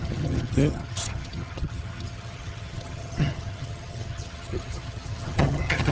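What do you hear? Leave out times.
Brief, unclear remarks between two men, in short fragments, over a steady low rumble.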